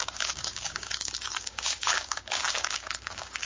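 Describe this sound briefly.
A foil Pokémon booster-pack wrapper crinkling in the hands and being torn open across the top: a dense run of sharp crackles.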